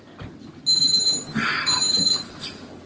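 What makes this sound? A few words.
timer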